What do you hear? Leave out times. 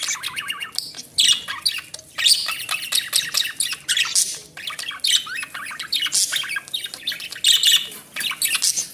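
Budgerigars chattering continuously: a dense run of rapid chirps, squawks and clicks with only brief lulls.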